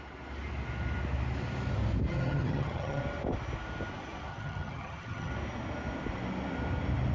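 Garbage truck's reversing alarm beeping steadily, about one and a half beeps a second, over the diesel engine's low rumble, which swells twice. Three sharp metallic clanks come from the truck's body and lift arms.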